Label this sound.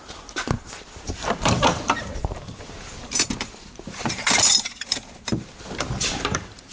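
metal parts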